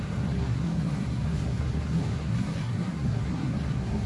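A steady low hum with even room noise underneath, unchanging throughout.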